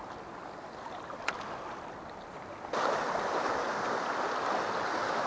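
Sea waves washing against a rocky shore, a steady rush that turns suddenly louder about halfway through. A single short tick comes before the jump.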